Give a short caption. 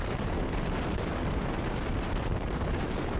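Steady, loud wind buffeting the microphone held out of a moving passenger train's window, over the constant rumble of the coach running at speed on the track.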